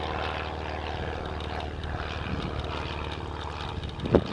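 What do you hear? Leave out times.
Single-engine high-wing training plane's piston engine and propeller droning steadily as it climbs out at full power after a touch-and-go. A few brief thumps on the microphone cut in now and then.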